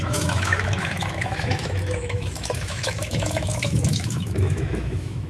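Water running from a wall tap with a hose attached, starting a little under half a second in and easing off near the end.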